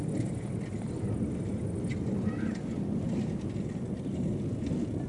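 Steady low rumble of wind buffeting the microphone while riding a bicycle into a gusty pre-storm wind, with one brief thump at the very start.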